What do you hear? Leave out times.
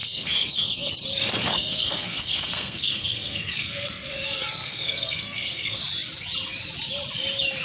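A crowd of small birds chirping and twittering continuously in the tree, with many quick, sweeping high notes and a lower call repeated underneath.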